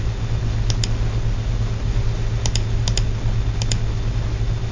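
Computer mouse clicking four times, each click a quick press-and-release double tick, over a faint steady low hum.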